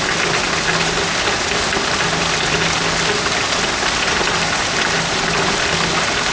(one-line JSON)
{"title": "Mountshannon, Co. Limerick, Ireland - Thunderstorm", "date": "2013-07-28 16:15:00", "description": "intense thunderstorm with rain, wind, lightening and thunder.", "latitude": "52.68", "longitude": "-8.52", "altitude": "19", "timezone": "Europe/Dublin"}